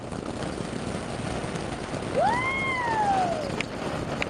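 Ground fountain firework spraying sparks with a steady hiss that grows louder, with a few sharp crackles. About halfway through a long tone rises and then slowly falls.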